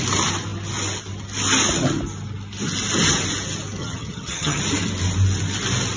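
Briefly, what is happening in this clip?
Clear plastic packaging wrap crinkling and rustling in irregular bursts as it is pulled off a fabric baby-cradle basket.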